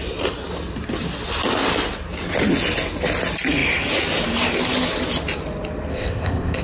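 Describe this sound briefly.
Close-up biting and chewing of a candy-stuffed chamoy pickle.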